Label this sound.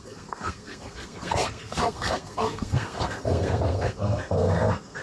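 dog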